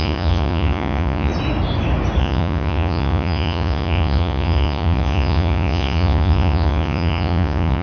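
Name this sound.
bird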